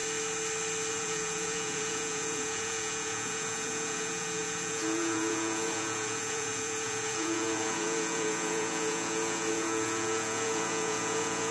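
Computerized key-cutting machine milling a car key blade with a small end-mill cutter. A steady high whine runs over held motor tones, and some of those tones come and go every second or so.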